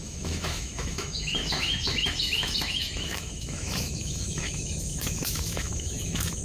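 Outdoor ambience of a steady, high, even insect drone, with a bird calling a quick run of about eight short repeated notes about one and a half seconds in. A few sharp clicks come near the end.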